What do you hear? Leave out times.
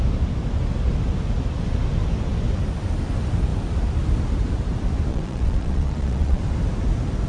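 Steady rushing roar of Wahclella Falls pouring into its plunge pool, heavy in the low end.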